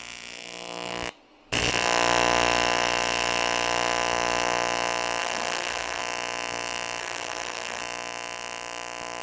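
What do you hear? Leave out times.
AC TIG welding arc on aluminium, a steady electric buzz.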